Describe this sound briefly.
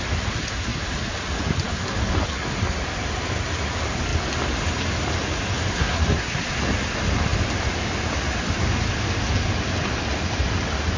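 Heavy rain pouring down onto open lake water: a steady, dense hiss with a low rumble underneath.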